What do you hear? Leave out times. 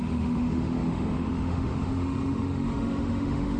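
Racing kart's single-cylinder engine running on track, its pitch slowly climbing and dropping as it accelerates and slows.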